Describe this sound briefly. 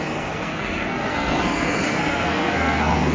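A passing vehicle.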